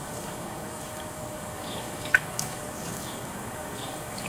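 Acid concrete etching solution pouring from a watering can onto a concrete pad and fizzing as it reacts with the concrete, a steady hiss, with a few faint high chirps over it.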